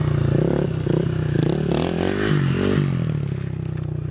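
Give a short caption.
2019 KTM 450 EXC supermoto's single-cylinder four-stroke engine revving up and down again and again while the bike is ridden in stunts.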